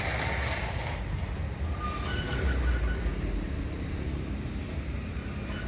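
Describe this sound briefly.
Eicher 485 tractor's three-cylinder air-cooled diesel engine running steadily at idle, a low even drone.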